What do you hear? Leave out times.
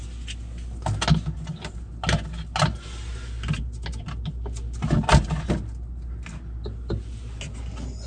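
Hands handling a refrigerator's plastic evaporator fan motor and its wire harness inside the freezer's plastic liner: a run of irregular clicks, taps and rattles.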